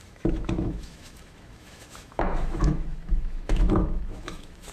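Metal knocks and small clicks from a motorcycle front brake caliper being handled against a steel bench vise while its R-clip is worked out of the pad pin. There are three louder knocks, about half a second, two and a half and nearly four seconds in.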